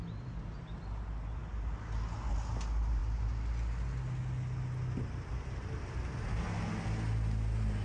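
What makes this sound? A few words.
river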